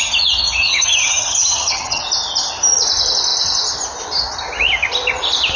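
Several songbirds singing at once in trees, rapid repeated trills and chirps overlapping throughout, over a steady background hiss.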